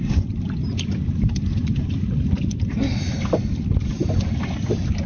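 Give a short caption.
Wind buffeting the microphone as a steady low rumble, with scattered small clicks and rustles on top.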